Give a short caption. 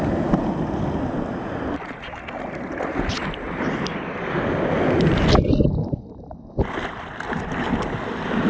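Surf rushing and splashing around a longboard as it rides through breaking whitewater.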